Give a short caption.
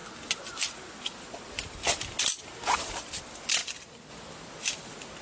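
Tarp groundsheet being handled and spread out.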